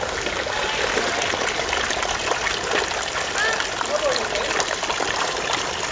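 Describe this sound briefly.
Steady trickling, running water, with faint voices in the background.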